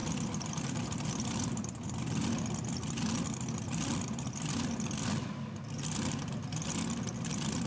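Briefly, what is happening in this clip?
Modified pulling tractor's supercharged engines running flat out under load as it drags the sled, the pitch wavering.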